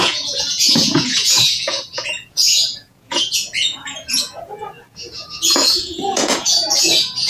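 Plastic air filter box cover of a Honda Vario scooter being unscrewed and pried loose by hand: irregular clicks, scrapes and rattles of plastic, in two main flurries.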